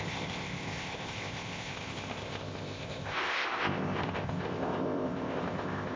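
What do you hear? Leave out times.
Wind buffeting the microphone on a moving Benelli motorcycle.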